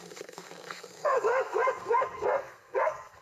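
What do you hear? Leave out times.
Chained sled dogs barking in bursts of quick barks, about seven bursts with quieter gaps between them.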